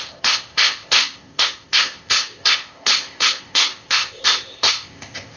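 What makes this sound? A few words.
hammer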